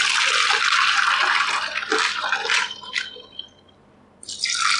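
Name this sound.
pouring water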